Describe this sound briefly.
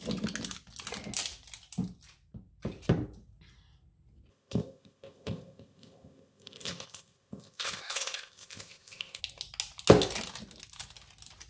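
Wrapper layers being peeled and torn off an L.O.L. Surprise toy ball: irregular spurts of ripping and crinkling with short pauses between.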